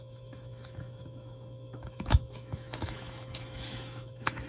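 Sleeved trading cards handled in a stack, giving quiet rustling and light plastic clicks as they slide against each other, with a sharper click about two seconds in and another near the end, over a steady low hum.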